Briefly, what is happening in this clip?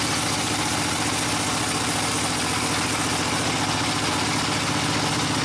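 Band sawmill running steadily while sawing a teak log: a constant machine drone with a low, even hum that does not change.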